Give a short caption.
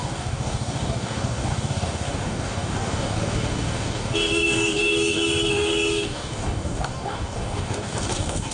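Motorcycles running alongside at road speed, with a steady engine and road rumble.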